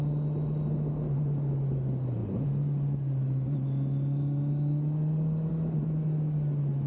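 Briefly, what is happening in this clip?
Kawasaki Z900's inline-four engine under way, its pitch climbing and falling as the bike speeds up and slows.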